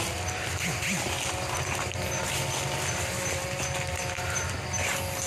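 Irregular footsteps on dry leaf litter and stone, with a few sharp crackles of leaves and twigs, over a faint steady background hum.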